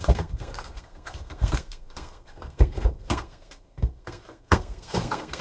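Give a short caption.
A Panini Select football hobby box being handled and opened by hand: irregular cardboard taps and knocks, with scraping slides of cardboard as its packs are worked out of the box.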